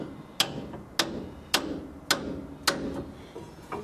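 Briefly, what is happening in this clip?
Large hammer striking a pitman arm to seat it on the truck's steering gearbox shaft.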